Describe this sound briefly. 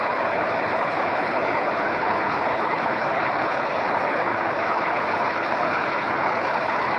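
Steady drone of diesel locomotive engines idling, unchanging throughout.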